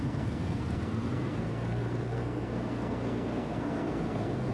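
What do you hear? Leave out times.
Tecnam P92 Echo Super's Rotax 912 engine running at reduced landing power, heard from inside the cockpit over steady airflow noise.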